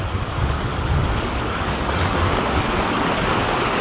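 Ocean surf washing on a beach together with wind, heard through a camera-mounted Rode VideoMic GO with a furry windscreen: a steady rush of waves over an uneven, gusty low rumble of wind on the microphone.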